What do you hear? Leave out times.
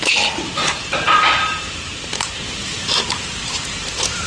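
Hands mixing and kneading flour dough in a stainless steel bowl: scattered short clicks and knocks against the bowl.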